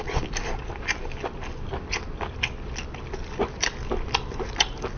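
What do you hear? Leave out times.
Close-miked eating of red-glazed ring sausages: steady biting and chewing, with many quick wet mouth clicks and crisp crunches throughout.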